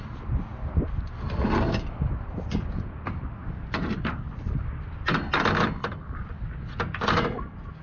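Aluminium-framed solar panel being set onto a metal roof rack: a series of short scrapes and knocks as the frame bumps and slides on the rack bar, loudest in the second half, over a steady low rumble of wind on the microphone.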